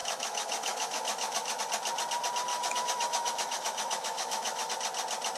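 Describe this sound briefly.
Electric domestic sewing machine running a long seam through cotton fabric, its needle clattering in a fast, even rhythm over the motor's whine.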